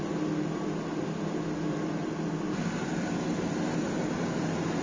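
Steady kitchen machine hum with an even hiss, with a few steady low tones running through it; the hiss grows slightly about two and a half seconds in.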